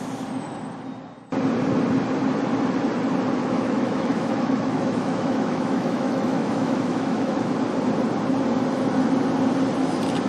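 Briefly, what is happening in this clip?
Diesel train engine running with a steady low drone.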